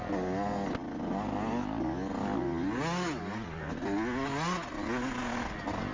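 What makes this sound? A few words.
dirt bike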